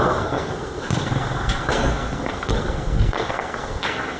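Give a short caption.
Irregular sharp knocks and thuds.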